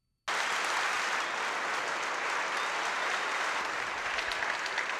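Audience applauding, a dense steady clapping of many hands that starts suddenly about half a second in.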